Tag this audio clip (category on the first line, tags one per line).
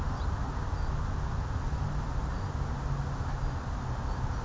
Soundscapes > Nature
field-recording
natural-soundscape
nature
phenological-recording
raspberry-pi
soundscape